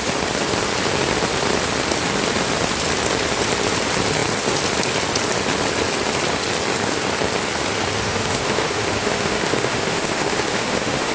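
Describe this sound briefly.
Heavy rain falling steadily: a dense, even hiss of a downpour that holds without a break.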